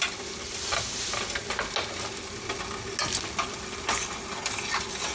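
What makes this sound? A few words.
stirring pan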